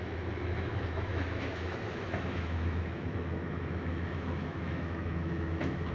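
Schindler 3300 machine-room-less passenger lift travelling upward, heard from inside the car: a steady low hum and rumble of the ride, with a few faint clicks.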